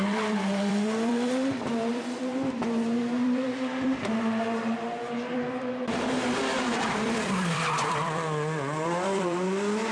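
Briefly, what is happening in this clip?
Rally car engine at full stage pace, its revs climbing and falling again and again through the gears, with two deep drops in revs as it slows for corners.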